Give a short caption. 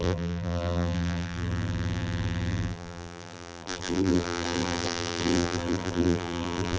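Dirt bike engines climbing a rocky trail.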